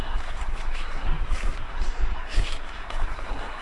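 Soft rustling and scuffing of a foam-padded SAM splint and the sleeve beneath it as the splint is pressed and moulded around a forearm. There are a few faint crackles and a steady low rumble underneath.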